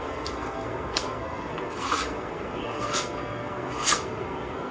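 Metal palette knife scraping white texture paste across a plastic stencil on an MDF board: about five short scrapes, roughly one a second, the loudest about four seconds in, over a steady low background hum.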